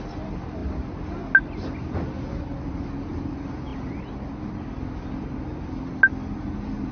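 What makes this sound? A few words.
chirp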